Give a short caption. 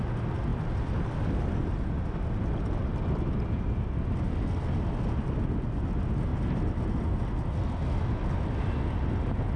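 Steady wind and road noise from riding a bike along a road, heavy in the low end.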